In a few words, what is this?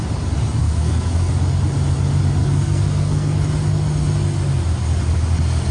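drone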